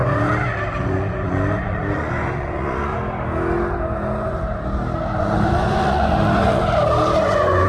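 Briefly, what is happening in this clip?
Lowered pickup trucks doing burnout donuts: the engines run at high revs while the rear tyres spin and squeal on the asphalt, the squeal wavering in pitch as they circle.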